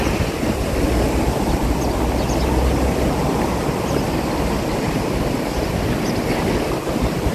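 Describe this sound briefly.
Outdoor seafront ambience.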